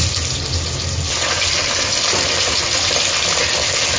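Onions and raw meat sizzling in hot oil in an aluminium pressure cooker as the meat is added; the sizzle grows louder and fuller about a second in.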